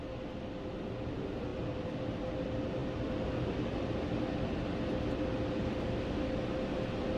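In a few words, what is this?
car wash dryer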